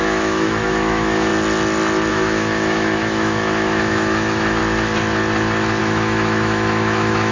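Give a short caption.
Small electric oil-extraction pump running steadily, drawing used engine oil up through the dipstick tube into a bottle; its tone shifts a few times.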